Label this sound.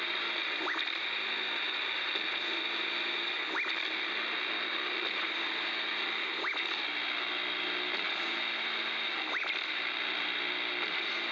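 radio static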